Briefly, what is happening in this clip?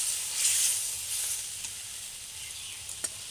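Potato wedges sizzling as they fry in spiced oil and masala in a metal kadai, being sautéed in the masala while a spatula stirs and scrapes through them.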